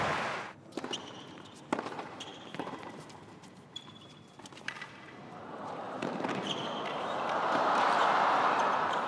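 Tennis ball struck by rackets in a rally: a handful of sharp pops, about a second apart in the first half. Then crowd noise, cheering and applause, swells over the second half.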